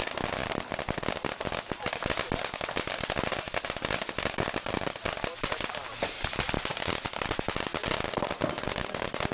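Ground fountain firework spraying sparks: a steady hiss under a dense, rapid crackle of small pops. The crackling thins briefly about five and a half seconds in, then picks up again.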